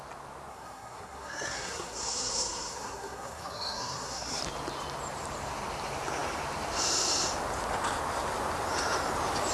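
A man sniffing and breathing in short bursts, several times, over a low steady rush that slowly grows louder.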